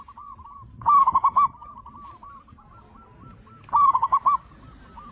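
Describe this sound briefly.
Zebra dove (perkutut) singing.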